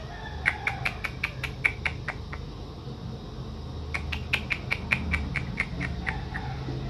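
An animal's call of rapid, sharp chirping clicks, about six a second, in two runs of roughly two seconds each, with a short high squeak just before the first run.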